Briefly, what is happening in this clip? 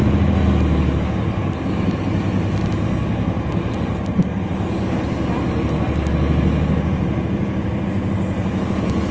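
Caterpillar C13 ACERT diesel engine of a NABI 416.15 transit bus, heard from inside the bus while running.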